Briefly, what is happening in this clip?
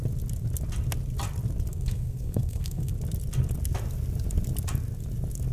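Fire burning in a fireplace, crackling with irregular sharp pops over a steady low rumble.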